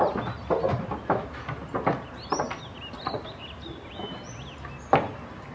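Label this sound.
footsteps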